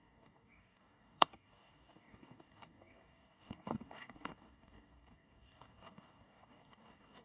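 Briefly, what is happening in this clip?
Camp gear being handled: irregular light clicks, taps and knocks of a folding camp table's metal frame and of flat hard gear pieces.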